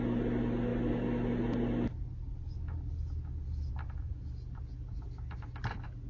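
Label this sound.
marker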